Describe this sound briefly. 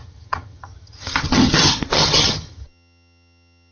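Indian ringneck parrot's beak tapping on a smartphone on a wooden table: about six sharp separate clicks.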